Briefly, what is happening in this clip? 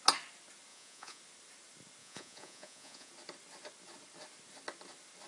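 Small screws being turned by hand with a screwdriver into a dummy security camera's housing: faint, irregular light clicks and ticks of the screwdriver tip on the screws, with a few sharper knocks against the housing.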